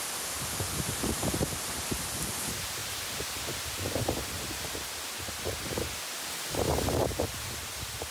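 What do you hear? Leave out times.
Wind gusting on the microphone and through palm fronds, with leaves rustling.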